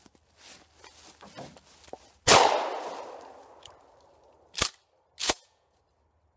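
A Remington 870 12-gauge pump shotgun fires once, about two seconds in, its report echoing and dying away over a couple of seconds. About two seconds later come two short, sharp clacks less than a second apart, the pump action being racked back and forward.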